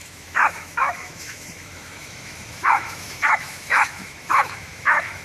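A dog barking while playing: two short, sharp barks near the start, then six more in a steady run about half a second apart.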